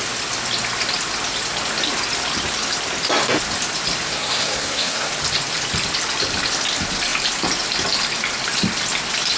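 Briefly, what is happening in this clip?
Floured chicken wings deep-frying in a wok of hot oil.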